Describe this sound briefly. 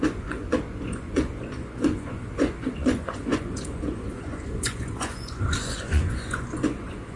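Close-miked eating sounds: napa cabbage leaves and spicy instant ramen noodles bitten and chewed, with many small crisp crunches and wet mouth clicks.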